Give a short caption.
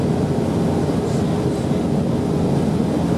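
Steady jet engine and airflow noise inside the cabin of an Airbus A319 climbing after takeoff, an even low rumble that holds level throughout.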